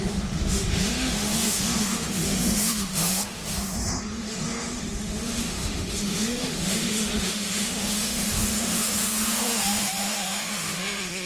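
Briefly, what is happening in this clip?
Motocross dirt bike engines buzzing and revving up and down as the bikes ride the track, several at once.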